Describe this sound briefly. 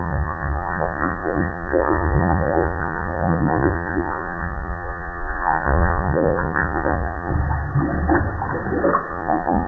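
Cat lapping water from a thin stream running from a kitchen tap, with irregular wet clicks from its tongue over the trickle. The sound is slowed down with the slow-motion footage, so the laps and the water are deep and drawn out.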